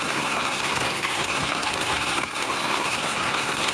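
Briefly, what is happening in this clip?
Hail and heavy rain hitting the car's roof and windshield, heard from inside the cabin as a dense, continuous patter.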